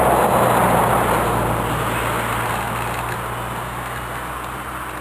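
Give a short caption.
T-28 model airplane flying past.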